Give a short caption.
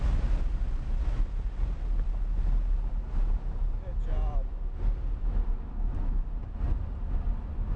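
Lamborghini Huracán LP610-4's 5.2-litre V10 heard from inside the cabin at track speed.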